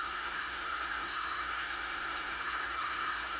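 Handheld hair dryer running steadily, blowing on a freshly painted box to dry the paint: an even rush of air with a constant motor hum.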